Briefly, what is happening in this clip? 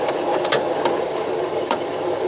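1964 Jaguar Mark 2 3.4-litre's XK straight-six engine running steadily at low revs as the car reverses slowly.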